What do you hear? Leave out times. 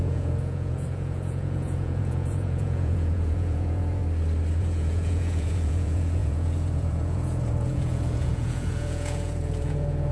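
Kato HD512E crawler excavator's diesel engine running with a steady low drone.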